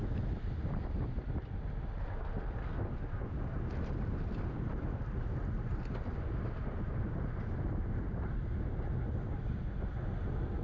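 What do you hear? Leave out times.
Steady wind buffeting the microphone of a camera riding along on a racing bicycle at race speed: a loud low rumble with a hiss above it.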